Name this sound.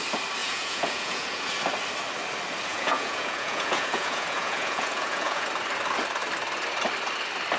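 steam train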